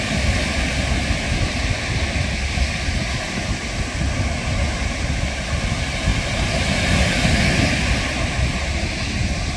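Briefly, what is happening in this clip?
Sea waves surging against and washing around offshore rocks: a continuous surf rush that swells and eases as the waves break. Wind buffets the microphone, adding a low, uneven rumble underneath.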